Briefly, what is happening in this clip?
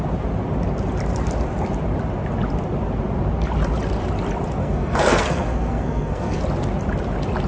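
Pool water sloshing and splashing as a person walks sideways with forward kicks through it, over steady background noise.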